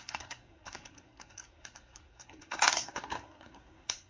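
Small metallic clicks and taps as a nut and washer are fitted back by hand onto a fuse box's terminal stud over a ring terminal, with a louder scraping rustle about two and a half seconds in.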